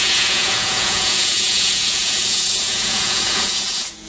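Dragon DLM-1390 CO2 laser cutter cutting sheet metal, with a loud steady hiss of assist gas jetting from the cutting head's nozzle. About four seconds in, the hiss cuts off suddenly as the cut stops between shapes, leaving a faint low hum.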